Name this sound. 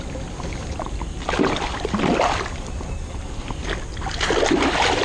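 water splashing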